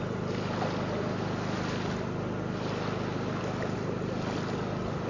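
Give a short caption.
An engine drones steadily.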